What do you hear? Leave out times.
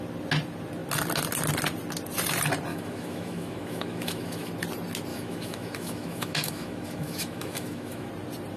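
A deck of oracle cards being shuffled by hand: scattered taps and clicks of cards.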